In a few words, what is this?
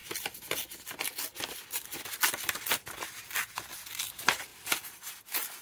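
paper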